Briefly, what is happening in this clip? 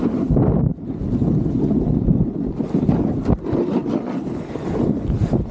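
Gnu Headspace snowboard sliding and scraping over chopped-up snow, with wind rushing over the microphone.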